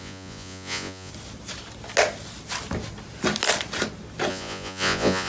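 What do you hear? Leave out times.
Cloud slime being stretched and squished by hand, giving a scatter of sharp crackles and pops.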